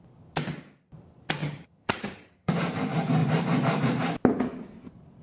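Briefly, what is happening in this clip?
A run of woodworking shop sounds cut together.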